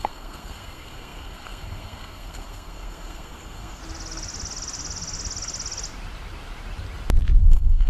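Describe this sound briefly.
Birds singing outdoors, with high trills and chirps.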